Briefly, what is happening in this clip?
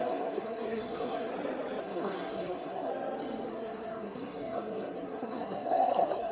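Basketball bouncing on a hardwood-style indoor court, a few scattered bounces, under steady chatter of voices in a large echoing hall.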